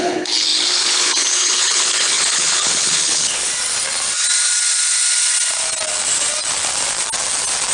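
Angle grinder with a cut-off disc cutting through a flat bar of forged spring steel clamped in a vise. The disc in the steel gives a steady high hiss with a faint whine, starting about half a second in.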